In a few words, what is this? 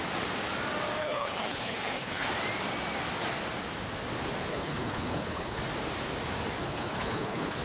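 river rapid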